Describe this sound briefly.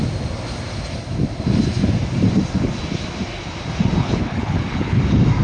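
Boeing 747-400F's four turbofan engines running during its landing roll, a steady jet rumble with a faint high whine.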